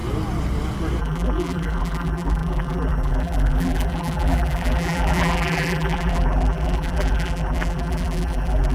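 Steady low rumble of idling vehicles with faint, distant voices. About halfway through, a brief swell of rushing noise.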